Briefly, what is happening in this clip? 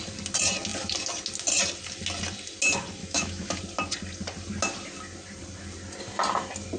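A spatula stirring whole spices frying in hot oil in a kadai, with irregular scrapes and clinks against the pan over a soft, steady sizzle: the spices are being tempered in the oil.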